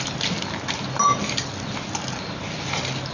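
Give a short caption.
A hand mixing wet gram-flour batter in a glass bowl.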